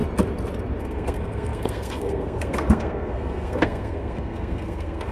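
Steady low rumble of a parking garage with scattered light clicks and knocks as a plastic cooler is carried to a car and loaded in through the door.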